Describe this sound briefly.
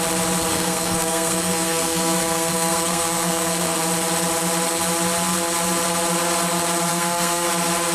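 Electric motor and propeller of an FPV model aircraft droning steadily in flight, heard close up from the onboard camera.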